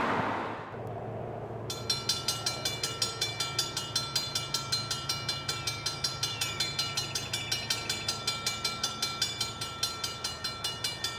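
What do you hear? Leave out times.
Railroad grade-crossing warning bell ringing in fast, regular strokes.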